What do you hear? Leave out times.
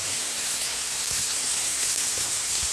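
Footsteps on dry leaf litter on a forest floor: a few scattered soft crackles and clicks over a steady high hiss.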